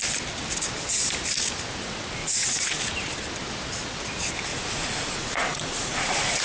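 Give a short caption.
Paper rustling in short bursts with a few sharp clicks: pages of a book being turned and handled.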